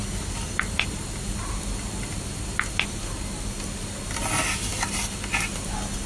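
Handling of a hard ABS plastic RC truck cab body: two pairs of sharp plastic clicks, the pairs about two seconds apart, then a soft rustle about four and a half seconds in.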